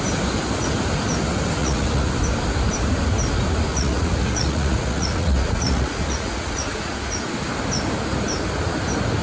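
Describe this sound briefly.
A crow cawing.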